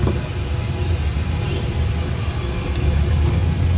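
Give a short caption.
Steady low rumble of road traffic.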